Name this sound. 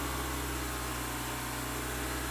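car engine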